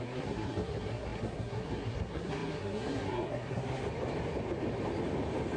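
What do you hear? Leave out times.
Indian Railways express passenger train running through a ghat section, heard from aboard: a steady rumble and clatter of the coach's wheels on the track.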